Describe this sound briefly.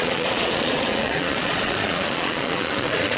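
Dyson upright vacuum cleaner running on thick carpet: a steady whir of motor and brush bar that swells and eases with each push-and-pull stroke.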